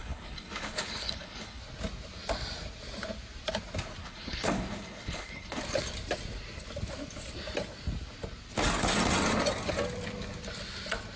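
Plastic cover being pressed back onto an air-conditioner condenser's contactor by hand: scattered clicks and taps, with a louder cluster of clicks about eight and a half seconds in.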